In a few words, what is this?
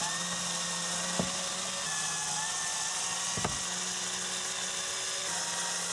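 cordless drill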